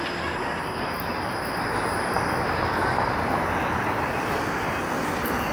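City street traffic: a TTC Flexity streetcar running along its tracks and a car driving past, a steady traffic noise that grows a little louder about one and a half seconds in.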